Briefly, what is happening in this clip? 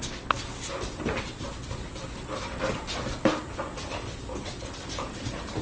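Goldendoodle puppies whimpering softly and panting as they move about, with scattered light clicks and taps.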